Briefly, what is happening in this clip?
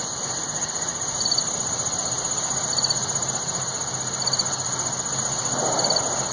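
Insects in late summer trilling steadily in a high, continuous buzz.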